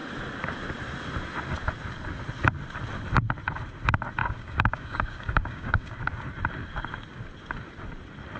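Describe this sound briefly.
Wind on the microphone over a steady surf rush.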